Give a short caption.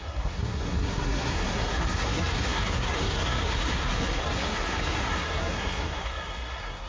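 Kyushu Shinkansen N700 series (7000/8000 type) high-speed train passing at speed.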